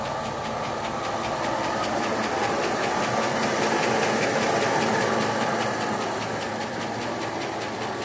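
Whipple-supercharged 5.3-litre LS V8 idling steadily at about 500 rpm, fully warmed up, with rapid ticking from its noisy valve train, the loudest thing heard. The sound grows a little louder toward the middle and eases again near the end.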